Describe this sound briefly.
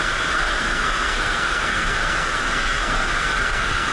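Creek in flood, muddy water rushing past in a steady, unbroken noise.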